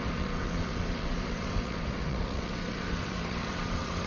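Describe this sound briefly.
A small engine runs steadily throughout.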